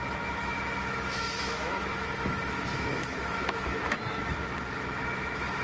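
A large engine running steadily with an even low throb, with two short hisses of air about a second and a half and three seconds in, and a couple of sharp clicks near four seconds.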